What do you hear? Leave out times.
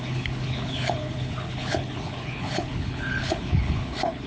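Cleaver slicing lemongrass stalks on a thick round wooden chopping board.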